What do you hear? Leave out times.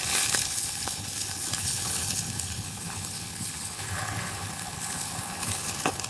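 Meat sizzling on the grate of a small tabletop grill, a steady hiss with a few sharp pops and clicks scattered through it.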